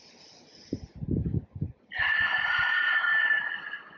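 A person's slow yoga breathing through the nose: a soft inhale, then about two seconds in a louder, drawn-out exhale lasting nearly two seconds with a faint whistle to it.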